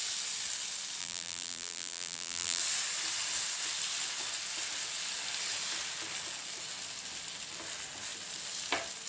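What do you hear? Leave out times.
Grated potato and egg batter sizzling in hot oil on a tawa as it is poured in and spread out.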